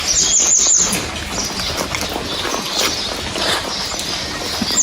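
A small songbird singing a quick phrase of high, falling notes, once near the start and again about five seconds later, over quiet outdoor background.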